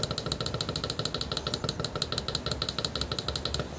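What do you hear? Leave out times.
Small tactile push-buttons on a boost converter module's control board being clicked: a couple of single clicks.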